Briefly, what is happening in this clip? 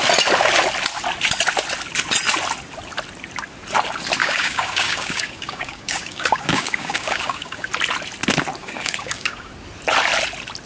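Hands and feet splashing and sloshing in a shallow rocky stream while grabbing at an eel.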